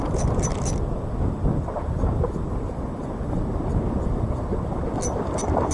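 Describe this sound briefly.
Wind rumbling on the microphone over the sea throughout.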